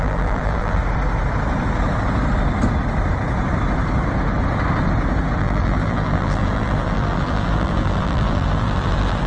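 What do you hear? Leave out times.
Steady running of idling diesel semi trucks.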